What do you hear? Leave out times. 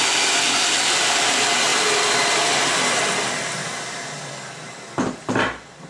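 Festool Trion jigsaw cutting through a wooden drawer front, with a Festool CT33 dust extractor drawing through its hose.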